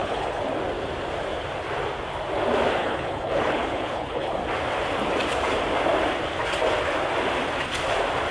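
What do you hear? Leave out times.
Continuous splashing and lapping of pool water as swimmers swim in an indoor lane pool, one of them doing backstroke, with the water noise rising and falling.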